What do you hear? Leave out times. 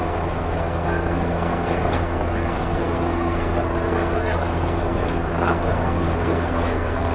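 A steady, low engine drone holding several constant tones, under the continuous murmur of a large outdoor crowd.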